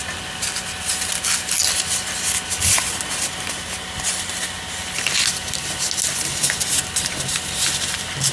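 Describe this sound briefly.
A sheet of origami paper being folded, pinched and creased by hand along its pleats: faint, irregular crackles and rustles of the paper.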